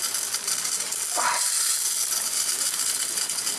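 Salmon sizzling in a hot camp smoker, a steady crackly hiss. The smoker is running hot enough to grill the fish rather than just smoke it.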